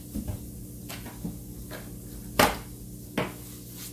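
Cookware being handled on a gas stove: a pot and a glass lid knocking and clacking several times, the loudest a sharp clack about two and a half seconds in, over a low steady hum.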